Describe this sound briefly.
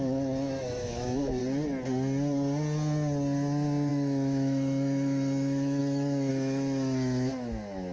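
Two-stroke enduro dirt bike engine revving up and down.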